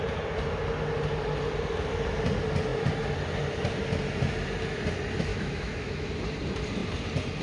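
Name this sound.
train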